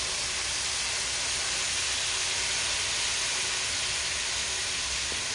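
Stainless sauté pan of sausages hissing steadily as liquid poured from a can hits the hot metal and boils off in clouds of steam.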